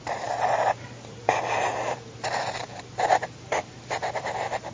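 Pencil scratching on paper as a shirt outline is drawn: a series of short strokes, each under a second, with brief pauses between them.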